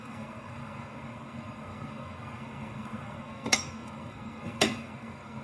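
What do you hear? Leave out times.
Utensils clinking against a stainless steel soup pot.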